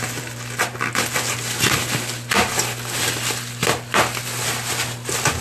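Bubble wrap being pulled open by hand, crinkling, with scattered sharp crackles about once a second.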